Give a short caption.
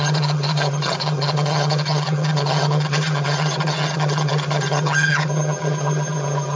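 NEMA 17 stepper motors of a DIY pen plotter moving the pen carriage.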